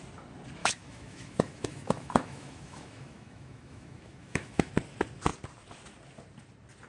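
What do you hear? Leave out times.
Dogs playing together.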